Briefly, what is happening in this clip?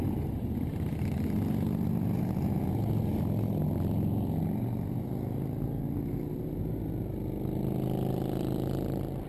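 Motorcycle engine running at highway speed.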